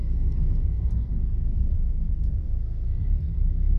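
Low steady rumble of a car driving slowly through floodwater, heard from inside its cabin.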